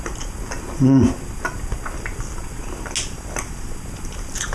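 A person chewing a coconut treat with hemp and chia, close to the microphone: soft, wet mouth clicks and ticks, with a short hummed "mm" about a second in.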